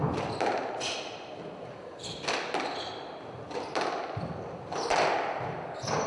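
Squash rally: the ball cracks off rackets and the walls about every second or so, with short squeaks of court shoes on the wooden floor between the shots.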